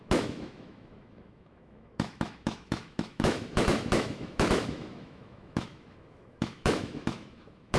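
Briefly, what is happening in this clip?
Heron Fireworks Professional Powerbox 1, a 144-shot, 25 mm compound firework cake, firing without a pause. Sharp shots and aerial bursts come one after another, some singly and some in quick runs of several.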